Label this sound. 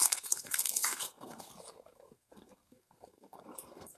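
candy wrapper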